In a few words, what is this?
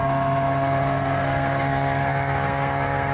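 air compressor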